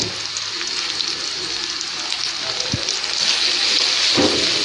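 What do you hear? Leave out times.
Sliced onions sizzling in hot oil in a metal kadai.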